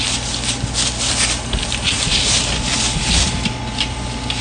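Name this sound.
paper rustling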